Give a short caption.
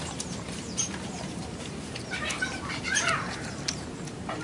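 Scattered sharp mouth clicks and smacks of someone eating hard-boiled eggs, over steady low background noise.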